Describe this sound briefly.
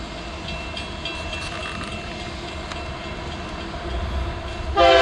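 A freight train led by Union Pacific diesel locomotives approaching with a low rumble.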